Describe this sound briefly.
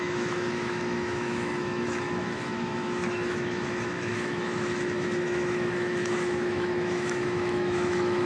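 A steady mechanical hum at one constant pitch with fainter overtones, unchanging throughout, with a few faint ticks scattered over it.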